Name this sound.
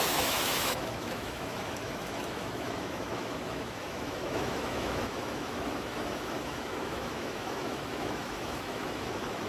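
hiss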